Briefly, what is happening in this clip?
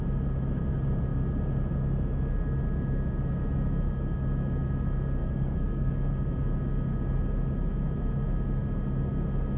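Helicopter in flight: a steady, loud drone of engine and rotor with a constant low hum and a few steady higher whining tones.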